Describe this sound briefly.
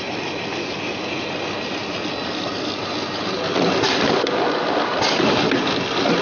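Automatic servo piston filling machine for 1 L engine oil running: a steady mechanical hum.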